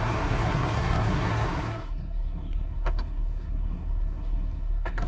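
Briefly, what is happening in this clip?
A trawler's twin diesel engines idling with a low, pulsing rumble.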